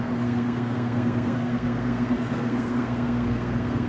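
Steady low hum of background room noise, unchanging, with no speech over it.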